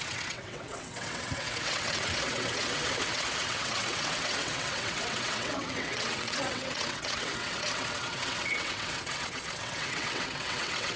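Dense, rapid clicking of many press camera shutters firing in bursts, over a low hubbub of voices.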